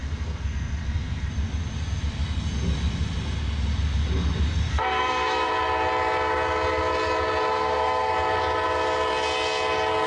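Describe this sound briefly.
CSX intermodal train's diesel locomotives approaching with a rising rumble.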